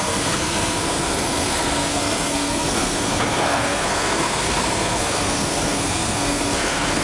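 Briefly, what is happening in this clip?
Cutting torch of a CNC plate profiling machine burning through steel plate: a loud, steady hiss with a steady whistle-like tone in it.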